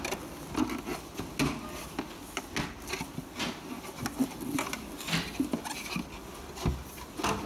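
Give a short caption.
White hard-plastic parts of an IKEA BYGGLEK LEGO storage box being handled and fitted: irregular clicks and knocks of plastic on plastic, some sharp, spread all through.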